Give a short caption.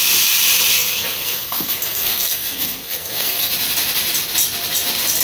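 Plastic bag rustling as sela (parboiled) rice is shaken out of it into a steel bowl.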